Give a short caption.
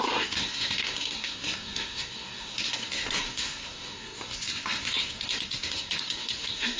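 A dog scuffling and scrabbling: a dense run of quick scratching clicks.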